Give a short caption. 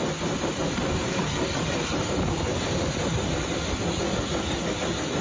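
Small steam locomotive running, heard from alongside the footplate: a steady rumble and hiss of steam and wheels on the rails.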